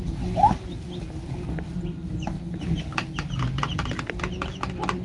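A chicken gives one short rising cluck about half a second in. In the second half there is a quick run of sharp clicks and taps mixed with faint high chirps.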